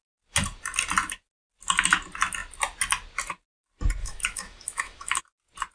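Typing on a computer keyboard in three short bursts of keystrokes with pauses between them, and one last keystroke near the end.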